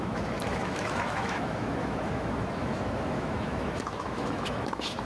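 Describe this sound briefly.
Tennis ball struck by rackets on a hard court.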